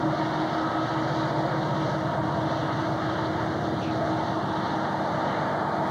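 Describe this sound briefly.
Several diesel-electric locomotives pulling a loaded coal train run past close by, a steady engine drone with a few constant low tones over a noisy haze.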